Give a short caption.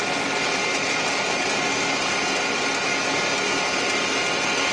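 Drill press running steadily at high speed, its bit drilling a spoke hole in a wooden model wheel.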